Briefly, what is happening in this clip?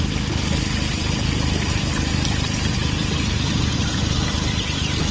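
Steady rushing of river water around the boat and brush pile, with no distinct splashes.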